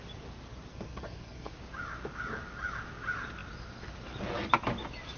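A crow cawing several times in quick succession about two seconds in, with a couple of sharp knocks near the end.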